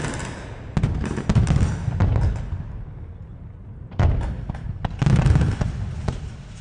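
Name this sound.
fireworks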